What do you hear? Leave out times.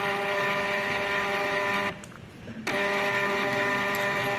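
Contec ECG 300G electrocardiograph's built-in thermal printer running as it prints the ECG tracing, a steady mechanical whine from its paper feed.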